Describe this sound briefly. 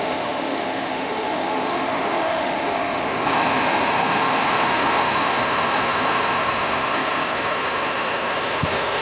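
Revere P-90 film projector running with its lamp on: a steady whir and hum, mostly from its motor, with the film mechanism itself fairly quiet.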